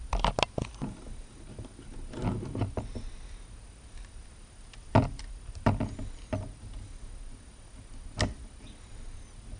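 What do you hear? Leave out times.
Hard plastic Lego Technic pieces clicking and knocking as they are handled and pressed together by hand. The clicks come irregularly.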